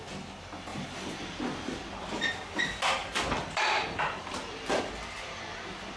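Knocks and clatter from work on a ceiling as a worker climbs an aluminium stepladder. Two short squeaks come just before the middle, then four sharp knocks in about two seconds.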